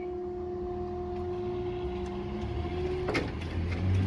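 Level crossing barrier machine raising the boom: a steady motor hum that stops about three seconds in with a clunk as the barrier reaches upright. Road vehicle engines rumble near the end.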